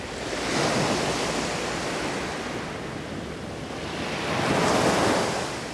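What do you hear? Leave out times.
Sea waves washing onto a beach.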